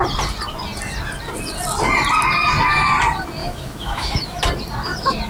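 A chicken gives one drawn-out call lasting over a second, about one and a half seconds in, amid faint scattered high chirps.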